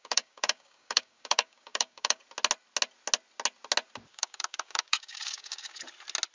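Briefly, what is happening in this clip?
Wood chisel chopping a mortise into a board.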